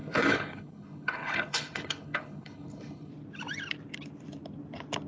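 Handling noises: a loud short burst of noise just after the start, then scattered light clicks and taps.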